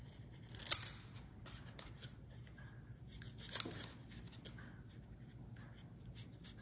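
Scissors snipping through a thin craft foam sheet, cutting out a shape: a run of faint short snips, with two sharper, louder ones about a second in and just before four seconds.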